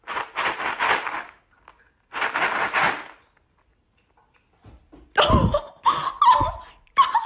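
Two breathy hissing bursts, then a domestic cat meowing four times in quick succession, each call falling in pitch.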